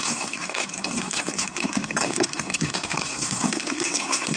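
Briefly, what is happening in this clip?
Dry sugarcane leaves and stalks crackling and snapping irregularly as they are handled, with a few sharper cracks among the rustling.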